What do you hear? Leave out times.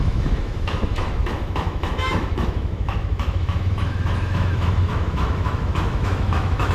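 Bajaj Avenger cruiser motorcycle's single-cylinder engine running at low speed as the bike rolls along, a steady low throb with closely spaced pulses.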